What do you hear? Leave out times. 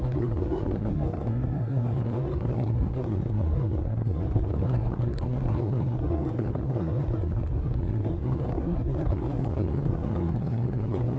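Steady, loud low rumbling noise that holds unchanged throughout, with no distinct calls or knocks standing out.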